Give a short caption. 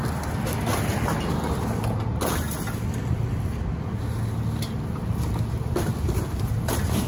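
Rear-loader garbage truck's diesel engine running steadily while garbage bags are thrown into the hopper, landing with a series of thuds and rustles of plastic.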